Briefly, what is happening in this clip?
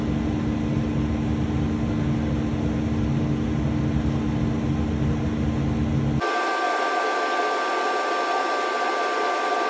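Steady roar and hum of a hot-glass studio's burners and fans, with a constant low two-pitched hum.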